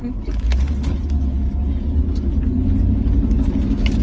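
Low, steady rumble of a car heard from inside its cabin, growing louder about half a second in and then holding.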